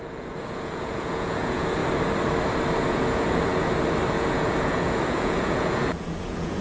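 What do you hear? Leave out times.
Steady running hum and noise of the Kintetsu Hinotori limited express standing at an underground station platform with its doors open.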